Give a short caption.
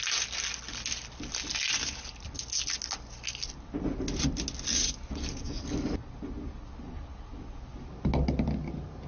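A garlic bulb broken apart and its dry papery skin peeled and rubbed off a clove by hand, a crackly tearing rustle.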